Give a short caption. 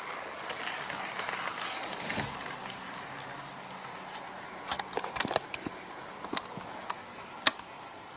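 HO-scale model train, an EF81 electric locomotive hauling Koki 50000 container wagons, running on sectional track: a steady rolling noise of wheels and motor that swells as it passes.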